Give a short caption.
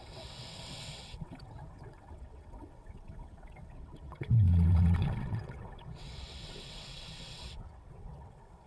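Scuba diver breathing through a regulator underwater: each breath is a short hiss of inhalation.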